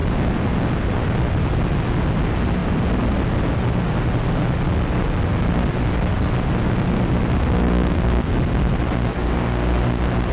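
Rumble and hiss of a radio-controlled Formula 1 car driving laps, picked up loud and heavy in the low end by its onboard FPV camera microphone. A faint whine comes through about eight seconds in.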